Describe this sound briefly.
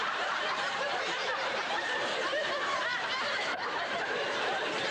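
Studio audience laughing continuously, a large crowd's laughter that holds at a steady level throughout.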